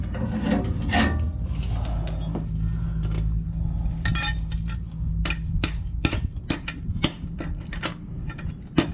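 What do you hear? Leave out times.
Metal clinking and knocking from a ratchet wrench and a loosened exhaust clamp being worked off a rusted exhaust pipe at the muffler inlet.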